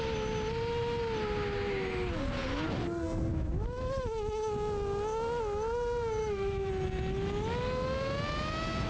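Electric motors and propellers of a small RC drone, heard from its onboard camera: a loud, buzzing whine that changes pitch with the throttle. It drops sharply about two and a half seconds in, wavers, then climbs again near the end.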